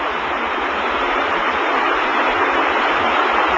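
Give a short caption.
Tilt tray sortation conveyor running: a steady rushing, rattling machine noise.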